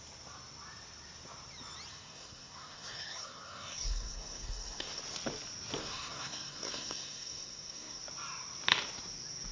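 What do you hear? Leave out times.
Countryside ambience: a steady high-pitched insect drone with scattered bird chirps and occasional clicks.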